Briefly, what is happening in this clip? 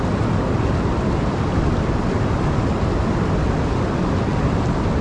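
River water pouring over a dam spillway and churning into whitewater across rock ledges: a steady, loud rushing that does not change.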